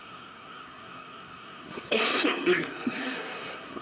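A short cough about two seconds in, after a stretch of near silence under a faint steady electrical hum.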